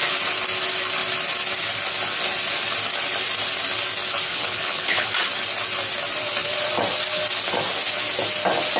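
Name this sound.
frying vegetables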